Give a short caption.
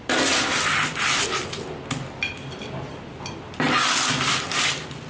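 A slotted spatula scraping across parchment paper on a baking tray as it scoops up roasted cauliflower florets, in three scraping strokes with small clicks between them.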